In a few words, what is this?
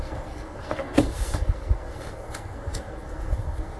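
handling noise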